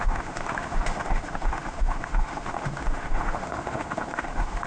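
Bubbling and crackling from a pot of chicken cooking, a steady noise full of irregular small pops, with low thumps scattered through it.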